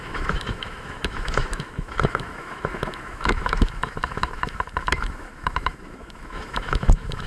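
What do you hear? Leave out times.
Mountain bike riding fast down a gravel trail, heard from a handlebar-mounted camera.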